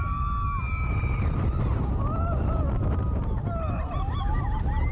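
Riders screaming as a water-ride boat plunges down its big drop, over a heavy rush of wind and water on the action-camera microphone. After the first long screams come more shouts and whoops as the boat splashes down.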